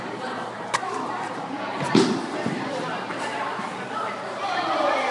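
Many boys' voices chattering and calling out in a large hall, with a sharp knock about half a second in and a louder thump a little over one and a half seconds in.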